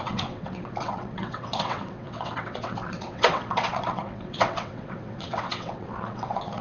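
Typing on a computer keyboard in irregular bursts of key clicks, with two louder key strikes about three and four seconds in.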